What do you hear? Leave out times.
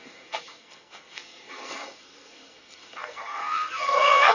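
A kitten mewing from under a brooding hen.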